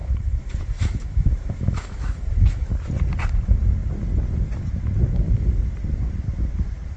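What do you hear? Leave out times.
Wind buffeting the microphone in a low, uneven rumble, with a few faint clicks.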